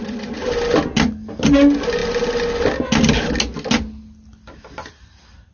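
Industrial sewing machine stitching in three short runs with brief pauses between them, stopping about four seconds in.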